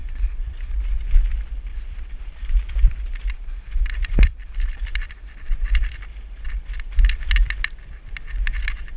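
Downhill mountain bike running fast over a rough forest dirt trail: heavy wind buffeting on the helmet-camera microphone, under a steady irregular rattle and clatter of the bike over roots and ruts. A sharp knock about four and a half seconds in.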